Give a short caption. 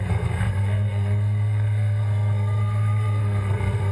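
Redline Revolt snowmobile engine running hard at high, steady throttle across sand.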